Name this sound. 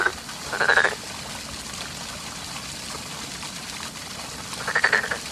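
frog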